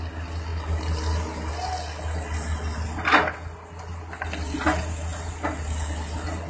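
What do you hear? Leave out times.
Caterpillar 320C excavator and a dump truck at work: steady low diesel rumble, with a few short knocks and clanks.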